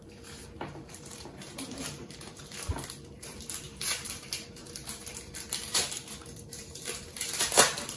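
Foil baseball card pack wrapper crinkling and being torn open by hand, with irregular rustles from handling the cards and the wrapper. The loudest sharp crackle comes about seven and a half seconds in.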